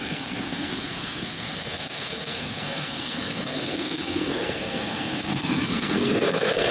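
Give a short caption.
An N-gauge KATO D51 498 steam locomotive model running round the track: the whirring hiss of its small motor and wheels on the rails.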